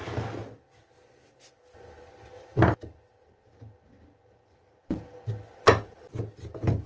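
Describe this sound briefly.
Oscillating multi-tool cutting through the holding tabs of a plywood sheet in several short runs, its whine bending in pitch as the blade loads.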